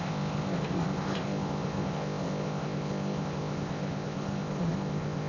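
Steady low hum and even hiss of room tone, with a faint tick or two around a second in.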